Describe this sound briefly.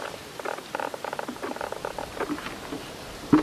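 Black plastic bucket being carried, its handle clicking and creaking as it swings.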